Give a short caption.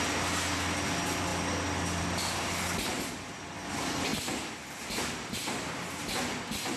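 Automatic reinforcing wire mesh welding machine running and welding mesh.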